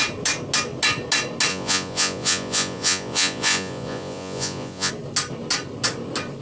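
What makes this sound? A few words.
hammer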